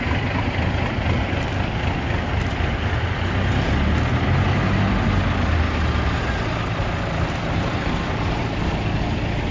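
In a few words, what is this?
fire engine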